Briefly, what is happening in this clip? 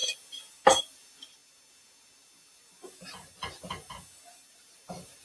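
Glass jar clinking and knocking against the rim of a skillet several times as cornstarch slurry is poured into gravy.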